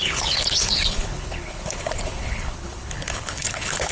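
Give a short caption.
Dry red dirt being broken by hand and crumbled into a basin of water, heard as a run of light crackles and crumbles.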